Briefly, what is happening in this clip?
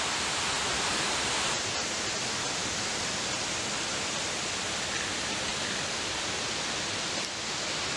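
Steady hiss of rushing water from a mountain stream or waterfall, changing in tone abruptly a couple of times.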